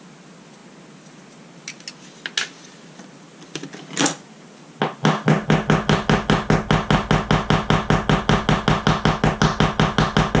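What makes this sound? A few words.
hammer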